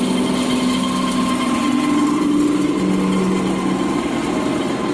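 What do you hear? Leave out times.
Pellet mill running steadily while it extrudes tofu cat litter pellets, a loud mechanical hum with a constant high whine over it.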